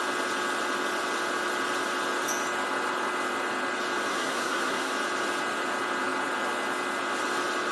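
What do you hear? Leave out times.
Milling machine running a twist drill into a metal block: a steady motor and spindle whine with the light hiss of cutting.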